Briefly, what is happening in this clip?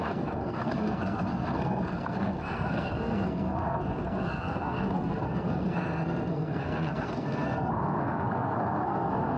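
Dirt bike engine running as the bike is ridden along a trail, with a steady noise of engine and wind on the microphone.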